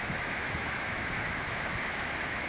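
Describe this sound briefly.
Steady rush of river water spilling over a weir.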